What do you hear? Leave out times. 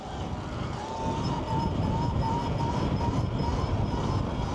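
Wind buffeting the microphone while riding an electric dirt bike.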